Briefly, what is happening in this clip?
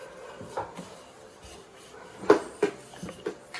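Wooden rolling pin knocking and rolling on a round wooden board as dough is rolled thin and folded: a few scattered short knocks.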